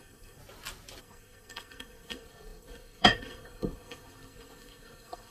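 Metal fork clinking against a ceramic bowl, with scattered light clicks and one sharp clink a little after three seconds in.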